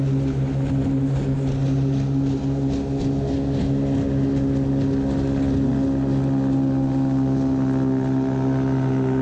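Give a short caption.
Motor running steadily at an even pitch, a continuous hum.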